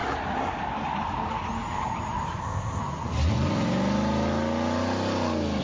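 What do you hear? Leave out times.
A car doing donuts: tires squealing steadily while the engine revs hard.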